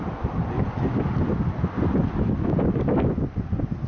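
Wind buffeting the camera microphone: a loud, gusty rumble that rises and falls unevenly.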